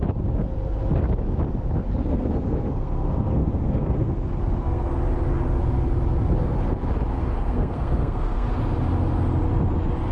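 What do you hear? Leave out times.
Kenworth T800 dump truck's Cummins X15 diesel engine pulling along the road, heard from inside the cab with road noise. The engine note shifts in steps several times as the truck works through its gears.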